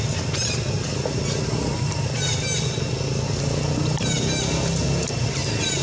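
A steady low motor rumble, like a vehicle engine running nearby, with short high chirps falling in pitch every second or two.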